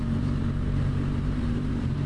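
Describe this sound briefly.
Yamaha XSR700's parallel-twin engine, fitted with a Yoshimura R77 exhaust, running at a steady pitch while the bike is under way.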